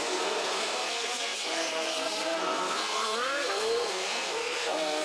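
Several 1/5-scale off-road RC trucks' small two-stroke petrol engines buzzing together, each revving up and down as it races round the track.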